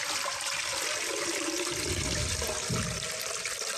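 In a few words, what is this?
pouring water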